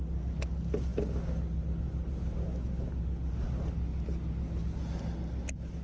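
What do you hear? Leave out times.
Steady wind rumble on the microphone, with a few sharp handling clicks and rustling of a nylon rain jacket as a lure and a baitcasting reel are handled.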